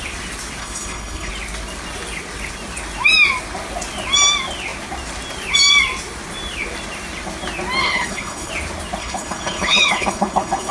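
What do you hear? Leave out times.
A kitten meowing now and then.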